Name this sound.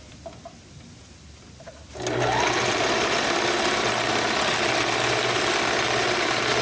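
serger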